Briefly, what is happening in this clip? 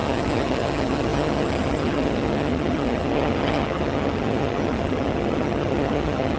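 City street traffic.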